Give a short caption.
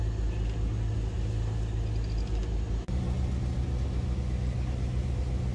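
An engine running steadily with a constant low hum.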